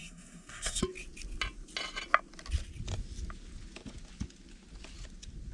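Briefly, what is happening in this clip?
Raw potatoes being peeled with hand peelers and sliced into sticks with a knife: a long run of short, crisp scrapes and cuts through the firm potato flesh, with the odd clink against a steel bowl.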